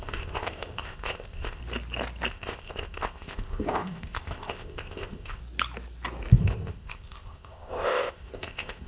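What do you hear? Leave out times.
Close-miked chewing of a mouthful of tteokbokki, with many small sharp mouth clicks.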